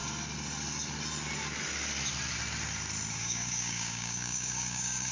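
Mahindra Arjun 555 tractor's diesel engine running steadily under load as it hauls a trailer heaped with sugarcane, its engine note shifting slightly about two to three seconds in. Other road traffic, a pickup and a mini truck, passes alongside.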